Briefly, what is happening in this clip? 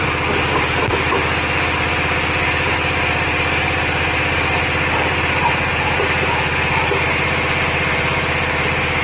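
Steady machine hum, like an engine or motor running, under a few sharp metallic clicks and knocks of a hand tool working on a stripped motorcycle frame.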